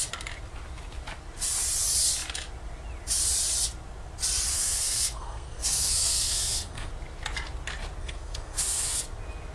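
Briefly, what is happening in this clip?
Aerosol spray-paint can hissing, stop-start.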